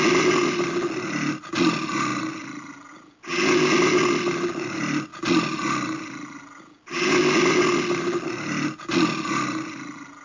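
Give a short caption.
Brown bear roaring.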